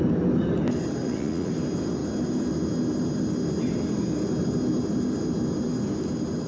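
A 20 W fiber laser marking machine running with a steady machine whirr, typical of its cooling fan. A single sharp click comes about a second in, after which faint steady high tones join the whirr.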